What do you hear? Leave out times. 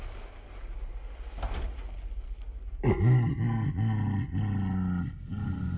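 Ford Mustang engine revving as the car slides in snow.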